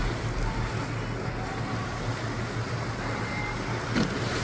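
Tour boat under way: a steady low engine hum under wind on the microphone and the rush of sea water. A brief knock near the end.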